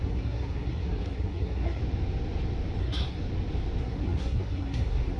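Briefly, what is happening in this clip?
Cabin sound of a Volvo B9TL double-decker bus under way, heard on the upper deck: the steady low rumble of its six-cylinder diesel engine and the road.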